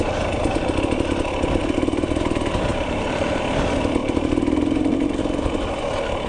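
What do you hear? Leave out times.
KTM 250 XC-W TPI two-stroke dirt bike engine running under way on trail, its note rising and falling with the throttle.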